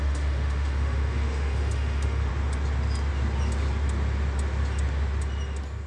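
Volvo truck's diesel engine idling: a steady low hum with a faint ticking over it. The sound fades out near the end.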